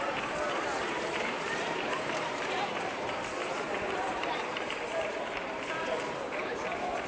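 Steady hubbub of many spectators' voices talking over one another at an outdoor athletics track, with no single voice standing out.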